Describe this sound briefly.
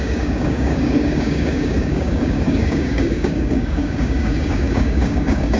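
Freight train cars rolling past close by: a steady rumble and clatter of steel wheels over the rails.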